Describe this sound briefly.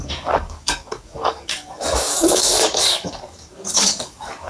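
Close-miked chewing of a handful of rice and curry eaten by hand: wet mouth sounds with irregular sharp clicks and short bursts.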